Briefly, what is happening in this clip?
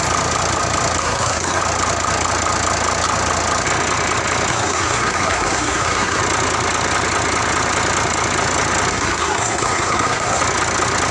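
Mitsubishi Fuso truck's diesel engine idling steadily while its injector nozzles are checked one at a time. The mechanic suspects a faulty nozzle behind white exhaust smoke.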